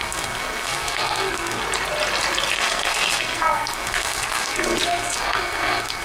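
Wooden spoon stirring flour and palm sugar water into a wet batter in a bowl, with more liquid poured in: faint wet sloshing and squelching. Two sharp clicks come near the end.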